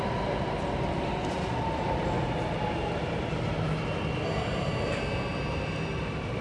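Interior of an Alstom Metropolis C830C metro train pulling into a station. The steady rumble of the running train carries a faint whine that sinks slowly in pitch as it slows, and a few thin high tones come in about two thirds of the way through.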